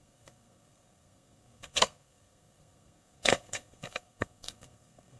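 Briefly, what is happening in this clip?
Clicks and light knocks of a plastic VHS cassette being handled and turned over in the hand.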